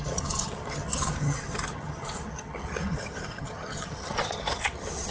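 A man chewing a bite of crisp fried whiting, with soft mouth clicks and a few short hums, over a steady low hum. Two sharp clicks come a little past halfway, then the paper takeaway box rustles for about a second near the end.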